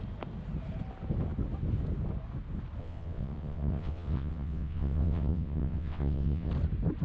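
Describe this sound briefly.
Wind buffeting the microphone in a low, uneven rumble, with road traffic passing.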